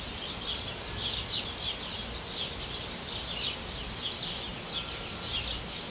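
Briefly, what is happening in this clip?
Many small birds chirping continuously over one another, with a steady low rumble underneath.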